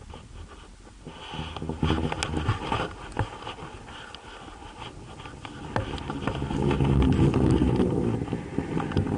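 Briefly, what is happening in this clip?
Wind rushing over the camera microphone during a tandem paraglider takeoff and climb.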